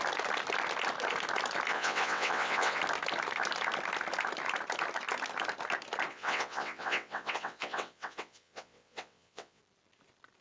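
Crowd applauding: dense clapping that thins to a few scattered claps and dies away about nine seconds in.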